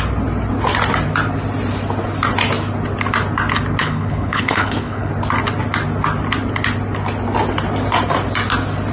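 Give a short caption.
Irregular light clicks and taps of a kitten pawing and pouncing on a plastic robot toy mouse on a tiled floor.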